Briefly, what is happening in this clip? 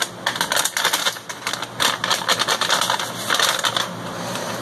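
A packet of dry baking mix crinkling and rustling as it is shaken and tipped out into a stainless steel mixing bowl: an irregular run of crackly clicks.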